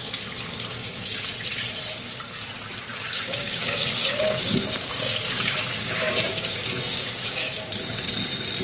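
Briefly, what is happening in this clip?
Kitchen faucet running steadily.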